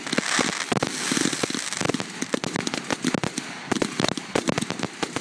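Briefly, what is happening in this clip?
Fireworks finale.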